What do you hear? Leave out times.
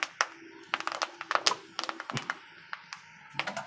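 Banana-leaf parcel crackling on a hot stone pan: irregular sharp ticks and pops as it starts to roast.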